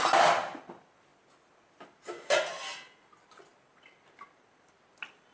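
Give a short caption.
Kitchenware clatter around an aluminium pressure cooker as water is added to the beef.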